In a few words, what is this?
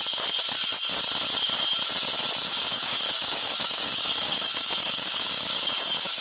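CNC router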